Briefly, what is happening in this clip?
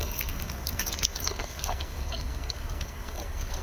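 Large red shrimp being peeled and eaten close to the microphone: the shells crackle and tear under the fingers, with sucking and chewing. A steady low hum runs underneath.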